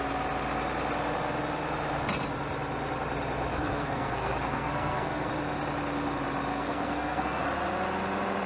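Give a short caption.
A John Deere 4230 tractor's six-cylinder diesel engine idling steadily, its pitch wandering a little.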